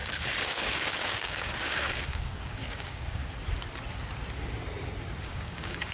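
Rustling and crumbling of soil, roots and dry leaves as a hand handles freshly dug wild leek bulbs and brushes the dirt off them, busiest in the first two seconds, then only a low outdoor background.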